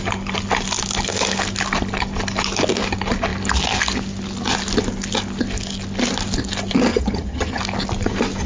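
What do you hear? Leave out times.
Two people biting and chewing crispy KFC fried chicken close to a microphone: irregular crunches of the breading with chewing between.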